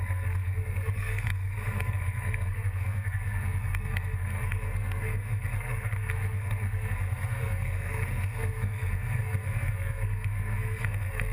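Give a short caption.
An engine running at a steady, even speed: a constant low drone that does not rise or fall.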